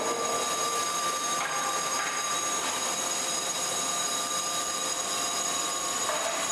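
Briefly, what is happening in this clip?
Die forging hammer striking hot steel.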